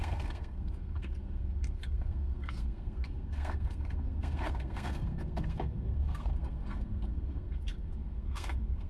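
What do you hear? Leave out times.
Close-up eating sounds: chewing and lip-smacking on sauced smoked chicken wings, with irregular clicks and crackles as the wing is pulled apart over crinkling foil, over a low steady hum.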